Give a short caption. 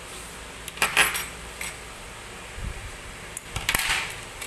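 Handling noise from the coin-purse materials.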